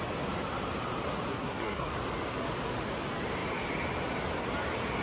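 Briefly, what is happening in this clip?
Steady rush of water pouring out of a tube water slide's exit and churning across its splash-down pool.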